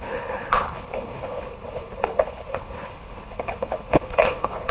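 Small clicks and taps of a screwdriver working the terminal screws and wires of an old wall thermostat, with a sharp click under a second in and two more a little after four seconds.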